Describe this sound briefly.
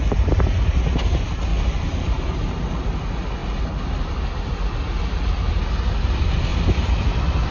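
Car driving on a wet highway: a steady, loud rumble of tyre and wind noise, heaviest in the low end, with no change in pace.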